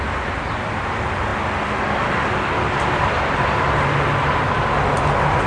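Steady distant engine noise, a low hum and hiss with a faint steady tone, slowly growing louder over the second half.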